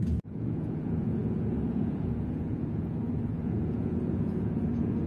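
Steady engine and road noise of a Hino RK coach, heard from inside the passenger cabin while it drives at speed, with a low hum. The sound drops out for an instant about half a second in.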